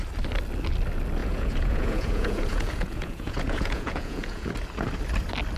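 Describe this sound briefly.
Mountain bike descending a dirt trail: tyres rolling over dirt and roots with frequent irregular clicks and rattles from the bike over bumps. There is a steady deep rumble of wind on the microphone throughout.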